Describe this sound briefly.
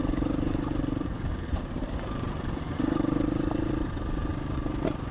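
KTM 350 EXC-F dirt bike's single-cylinder four-stroke engine running under way.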